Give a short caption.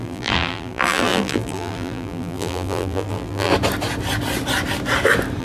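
Kitchen knife chopping boiled eggplant into small cubes on a wooden cutting board.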